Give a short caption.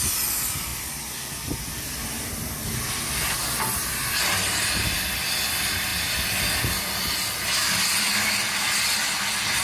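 Long steelworks oxy-fuel cutting torch running, its oxygen jet giving a steady loud hiss as it burns through a thick steel machine housing and shaft.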